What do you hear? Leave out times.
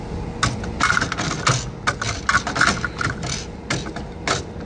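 Irregular plastic clicks and knocks of a 3D-printer filament spool being handled on its side-mounted spool holder.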